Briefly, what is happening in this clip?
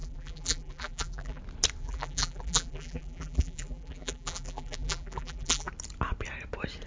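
Close-miked ASMR mouth sounds: a dense run of wet lip smacks, tongue clicks and licking.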